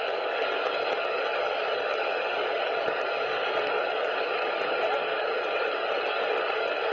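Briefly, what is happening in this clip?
Radio static: a steady, loud hiss from a radio receiver with no signal coming through, with faint scattered crackles.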